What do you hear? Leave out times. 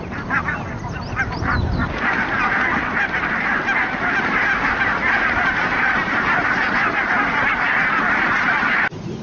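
A large flock of geese calling all at once, a dense chatter of many overlapping calls.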